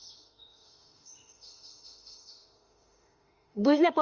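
Birds chirping: two quick runs of about five high, repeated chirps each, over a faint steady hiss.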